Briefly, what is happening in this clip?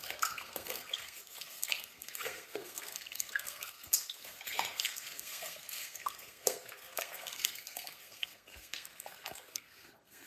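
Water sloshing and splashing in a plastic basin as a vacuum cleaner's sponge filter is squeezed and scrubbed by gloved hands.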